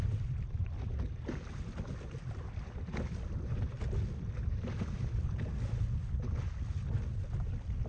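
Wind rumbling heavily on the microphone over sea water washing around a kayak, with short, irregular splashes.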